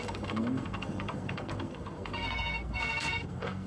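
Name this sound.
telephone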